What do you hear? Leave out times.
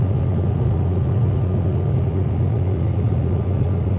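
Airliner cabin noise during the climb after takeoff: the engines and the airflow make a steady, loud low drone with a thin, even whine above it.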